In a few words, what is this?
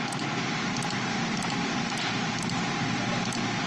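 computer mouse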